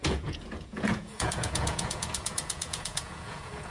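Gas stove burner being lit: the igniter clicks rapidly, about ten times a second, for nearly two seconds, over a steady low rush of gas and flame. Two knocks come before it near the start.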